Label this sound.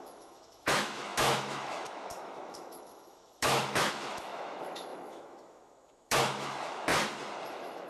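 pistol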